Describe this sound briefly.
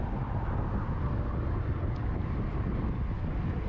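Wind rushing over the microphone of a camera on a moving road bike, a steady low rumble, with road traffic under it.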